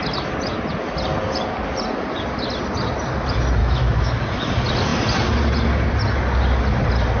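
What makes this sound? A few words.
waterfall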